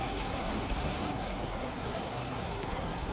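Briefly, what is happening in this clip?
Steady city street noise: a low, even rumble without distinct events, typical of traffic heard while walking through a town centre.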